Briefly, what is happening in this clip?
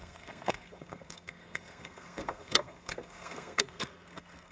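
Handling noise from unhooking a small rainbow trout in a landing net: scattered sharp clicks and knocks as the metal jigging spoon and hook clink, over a faint steady hum.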